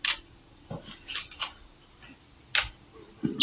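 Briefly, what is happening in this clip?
Green matooke (cooking bananas) being snapped off the hand into single fingers.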